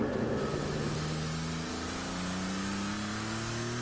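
Maserati MC20's mid-mounted 3-litre twin-turbo V6 accelerating, its revs climbing steadily.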